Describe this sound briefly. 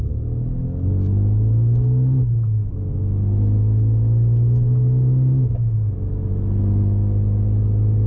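Renault Mégane RS turbocharged four-cylinder with an Akrapovič exhaust, driving.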